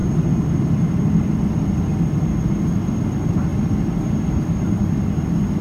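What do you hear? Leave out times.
Steady cabin noise of a Boeing 777-300ER in flight, heard from a window seat beside the wing: the deep, even drone of its GE90 engines and the rush of airflow, with a faint high whine held steady over it.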